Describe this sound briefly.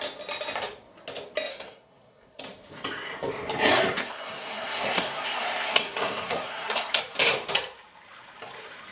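Stainless-steel malt pipe of a Speidel Braumeister being lifted out of the kettle: metal clanks and knocks.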